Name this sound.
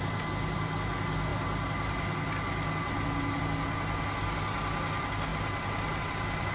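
fire truck engine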